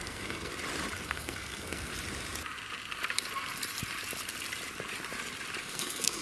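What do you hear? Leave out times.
Die-cast Lada Niva toy car pushed by hand over dry, sandy dirt: its plastic wheels crunch and scrape through the loose grit, with many small clicks from grains and pebbles.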